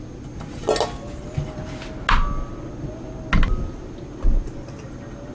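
Whole tomatoes tipped by the handful from a stainless steel bowl into a glass blender jar, making five knocks and clinks about a second apart. One of them is followed by a short ringing tone.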